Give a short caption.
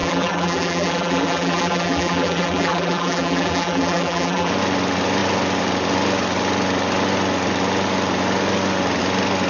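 Briggs & Stratton 5 HP single-cylinder four-stroke engine on a Poulan push mower running on its own after a cold start.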